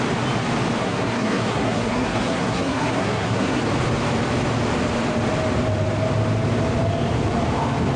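Steady rushing rumble of an approaching subway train, with a faint whine that rises slowly in pitch from about halfway through.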